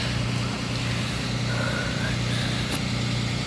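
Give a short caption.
Steady low hum of a running motor vehicle.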